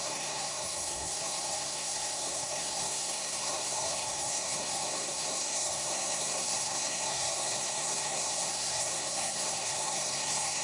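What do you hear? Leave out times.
Small benchtop belt-and-disc sander running steadily with a 120-grit belt, its motor hum and belt hiss mixed with the rasp of a steel knife edge being ground on the belt to raise a burr.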